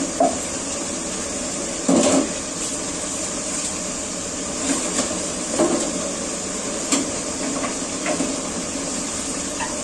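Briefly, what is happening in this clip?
A spoon scraping and clanking against a metal pot as corn rice is scooped out.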